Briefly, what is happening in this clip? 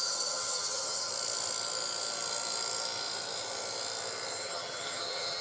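Milling machine cutting a groove in a wooden tool handle with a three-quarter-inch end mill ground to a file's angle. The spindle runs steadily with a whine while the cutter chews through the wood.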